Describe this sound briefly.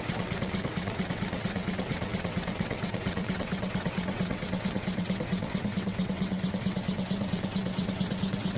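A.D. Baker Uniflow 23-90 steam traction engine running steadily under load, belted to a threshing machine. It gives a fast, even beat over a steady low hum.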